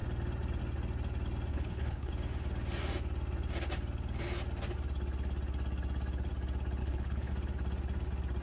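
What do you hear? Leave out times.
2008 Polaris RZR 800's twin-cylinder engine idling steadily.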